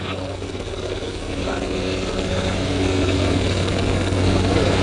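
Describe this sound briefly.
Steady drone of a propeller jump plane heard from inside the cabin, with a loud rush of air.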